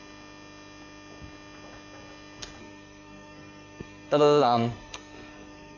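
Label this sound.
mains hum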